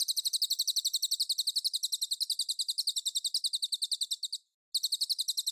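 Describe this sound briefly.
Crested jay (cililin) calling.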